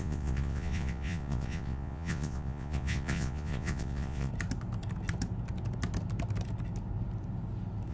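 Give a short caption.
Typing on a computer keyboard: a run of irregular key clicks with short pauses, over a steady low hum.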